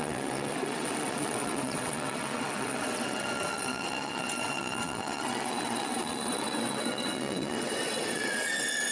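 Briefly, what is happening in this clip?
JR Kyushu 813 series electric multiple units running past, with the rumble of wheels on rail and the whine of the traction motors.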